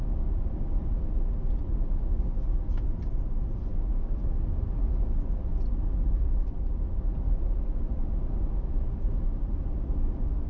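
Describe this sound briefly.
Steady low rumble of a vehicle cruising at road speed, heard from inside the cabin: engine hum mixed with tyre and road noise.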